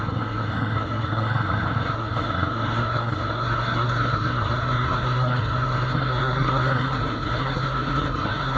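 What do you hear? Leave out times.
Motorcycle engine running steadily while the bike cruises along a road.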